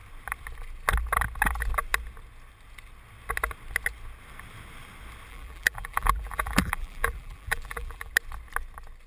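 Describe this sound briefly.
Mountain bike descending a rough, rocky downhill trail, heard from a helmet camera: wind rumbles on the microphone while the bike rattles and knocks over stones and bumps in quick, irregular clatters.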